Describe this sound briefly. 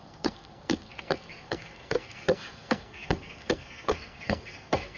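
A rock hammering a metal tent stake into hard ground.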